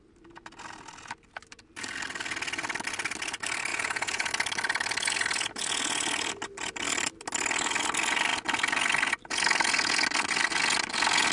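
A blade scraping back and forth along a score line in a copper-clad circuit board, cutting it to size: a continuous rasping scrape that starts about two seconds in and breaks off briefly between strokes.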